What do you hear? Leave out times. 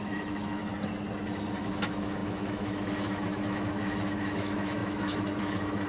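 Steelmaster SM-L20N lockseamer running, its 240-volt single-phase motor turning the six roll stations with a steady hum while a strip of 0.55 mm sheet steel is rolled into a Pittsburgh lock profile.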